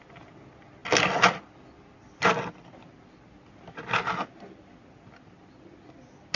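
Die-cast Hot Wheels toy car pushed by a finger across a mat: three short rolling, scraping rattles about a second or so apart, then a single sharp click near the end.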